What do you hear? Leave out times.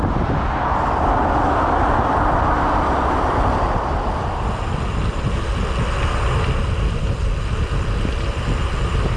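Wind rumbling on the microphone of a camera riding on a moving bicycle, mixed with tyre and road noise.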